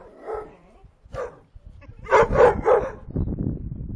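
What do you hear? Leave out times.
Puppies barking repeatedly, in quick bursts of several barks close together.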